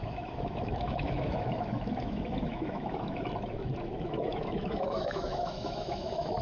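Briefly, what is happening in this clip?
Scuba diver breathing through a regulator underwater.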